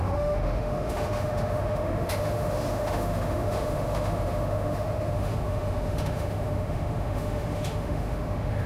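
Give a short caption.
Interior running noise of an Intercity 225 passenger coach at speed: a steady rumble of wheels on the track.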